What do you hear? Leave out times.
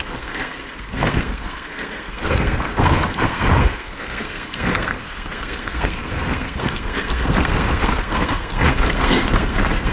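Mountain bike descending a dirt and leaf-litter trail: knobby tyres rolling and crunching over the ground, with the bike rattling and knocking irregularly over roots and rocks.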